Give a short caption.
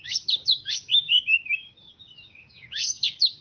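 Male oriental magpie-robin singing.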